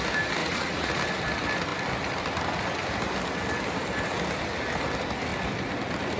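O-gauge model freight trains rolling past close by on three-rail tubular track: a steady rushing rumble of wheels and motors, with a thin high whine that comes and goes.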